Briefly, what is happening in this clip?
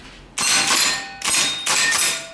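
Shots from a PTS Mega Arms MKM AR15 gas blowback airsoft rifle, fired one at a time at steel targets.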